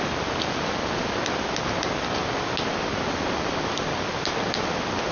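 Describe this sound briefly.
Button clicks from a handheld infrared remote as its directional pad is pressed to step the cursor: about ten short, sharp clicks at uneven intervals over a steady hiss.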